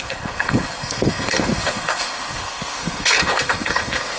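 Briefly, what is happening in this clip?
Aluminium camping kettle being handled: irregular metallic clinks and knocks as its lid is taken off and put back and the kettle is set onto a portable gas stove, with a little splashing of water.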